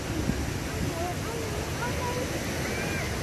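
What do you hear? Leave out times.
Steady rush of churning water around a whitewater raft ride, with faint voices of other riders over it.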